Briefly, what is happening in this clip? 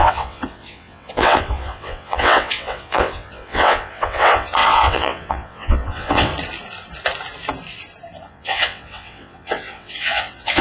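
A sealed trading-card box being unwrapped and opened by hand: irregular crinkling, rustling and knocks of plastic wrap and cardboard, in short sharp bursts.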